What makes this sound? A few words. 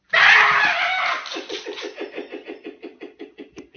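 person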